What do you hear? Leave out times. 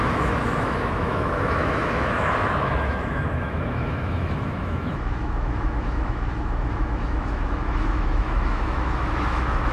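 Tyre and wind noise of the electric Mercedes-Benz B-Class Electric Drive driving by on the road, swelling and fading several times.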